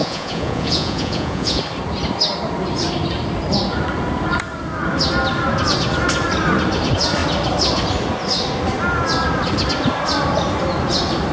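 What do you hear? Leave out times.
Small birds chirping in a city park.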